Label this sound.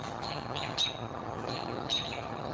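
bird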